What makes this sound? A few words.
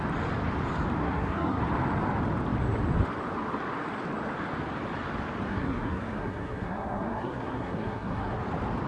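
engine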